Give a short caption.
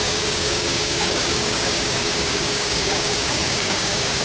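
A steady, even rushing noise at a constant level, with faint voices in the background.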